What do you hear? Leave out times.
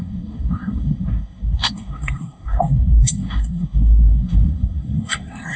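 Close handling sounds of a plastic glue tube being squeezed and a phone frame being turned in the hands: a low rubbing rumble with scattered small clicks and ticks.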